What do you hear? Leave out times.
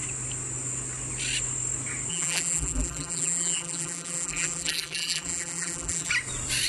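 A steady high-pitched insect drone under frequent short bird calls and chirps that come in scattered bursts.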